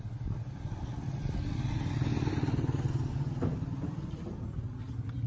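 A motor vehicle engine running with a steady rapid beat, swelling louder between about one and a half and three and a half seconds in, with a single knock about three and a half seconds in.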